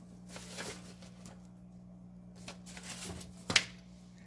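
Printed paper instruction sheets rustling as they are handled and leafed through, with a sharp tap about three-quarters of the way in. A steady low hum runs underneath.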